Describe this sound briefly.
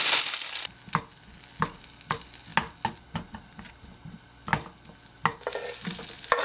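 Diced ham and chopped green onion sizzling in a frying pan while being stirred.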